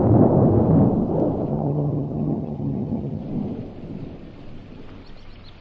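A long rumble of thunder dies away slowly, with a rain-like hiss under it. Faint high bird chirps come in near the end.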